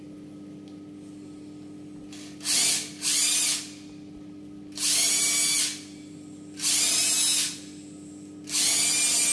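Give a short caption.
Cordless drill boring into the stripped knob-screw hole of a wooden door, in about eight short bursts that each spin up and back down, over a steady hum. After a cut the drilling stops and only faint handling sounds remain.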